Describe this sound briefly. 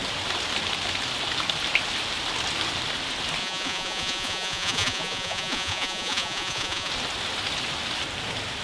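Steady rain falling on garden plants and leaves.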